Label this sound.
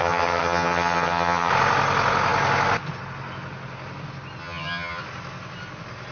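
tractor engine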